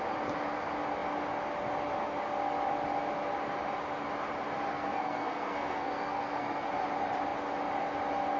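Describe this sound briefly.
Running noise inside a JR East E235-1000 series commuter train at speed: a steady rumble of wheels on rail, with steady humming tones from the running gear.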